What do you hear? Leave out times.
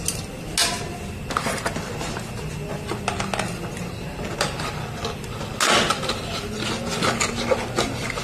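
A utility knife slicing into a cardboard box.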